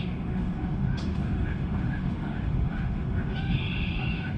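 Marsh birds calling: a string of short repeated calls, with a buzzy trill at the start and another about three and a half seconds in, over steady low background noise.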